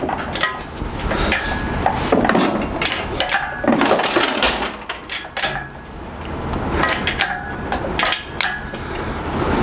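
Lifting chains clinking and rattling, with irregular metal clanks and knocks, as a 1-ton hydraulic shop crane is pumped and its chains take up the weight of a roughly 500-pound air compressor.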